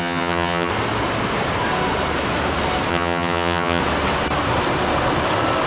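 Whitewater rapid rushing over rocks, a steady, unbroken noise.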